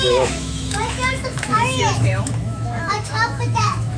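Children's voices chattering and calling out, several high-pitched voices overlapping, over a steady low hum.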